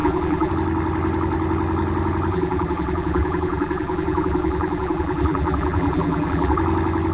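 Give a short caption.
2017 Jeep Grand Cherokee SRT's 6.4-litre HEMI V8 idling steadily and loudly through a straight-piped exhaust.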